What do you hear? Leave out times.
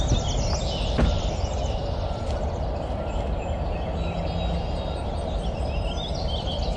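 Outdoor ambience of small birds chirping over a steady background hiss.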